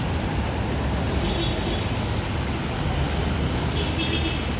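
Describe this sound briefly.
City street traffic: a steady low rumble of passing vehicle engines.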